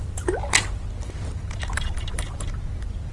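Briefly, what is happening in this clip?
Lizard Fishing Buster topwater stick lure being twitched across the water surface, making short clusters of small splashes and clicks.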